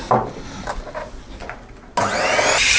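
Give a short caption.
A few light clicks and a sharp knock.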